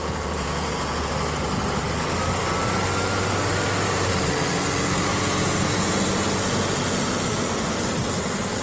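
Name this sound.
tractor engine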